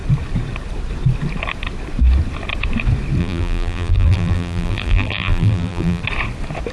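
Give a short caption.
Muffled underwater sound picked up by a camera in a waterproof housing while snorkelling.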